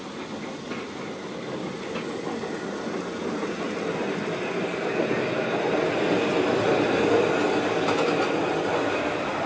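Vintage Glasgow electric tram running past close by on its rails. The rumble of its wheels and running gear grows louder to its loudest about six and a half to seven and a half seconds in, then starts to fade as it moves away.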